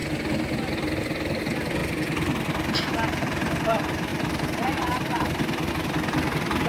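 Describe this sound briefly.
Small farm tractor's engine running steadily at a constant speed, driving a tractor-mounted piston sprayer pump that circulates water and herbicide to mix them in the tank.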